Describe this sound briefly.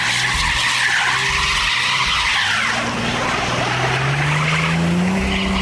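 Sedan's wheels spinning in snow while its engine revs, a whining spin whose pitch rises and falls: the car is stuck without traction and is being pushed free.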